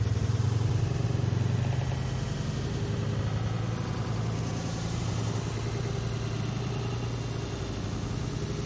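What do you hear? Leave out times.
Road traffic: motor vehicle engines running along a city street in a steady rumble.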